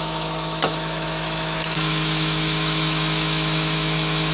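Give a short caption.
A steady, buzzing motor-like hum over a faint high sizzle of bacon frying in a cast-iron skillet.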